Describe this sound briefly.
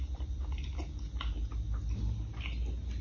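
Close-miked chewing and biting of pork adobo and fried tofu: wet mouth sounds with many small crunches and clicks.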